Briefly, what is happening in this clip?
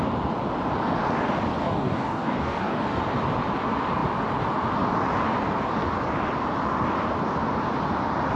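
Steady road noise of a car driving: tyres and engine running continuously, with a few brief swells of passing traffic.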